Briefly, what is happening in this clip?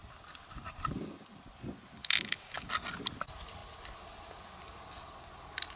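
Wet squelching of freshwater mussel flesh being squeezed by hand, broken by sharp clicks of pearls and shell.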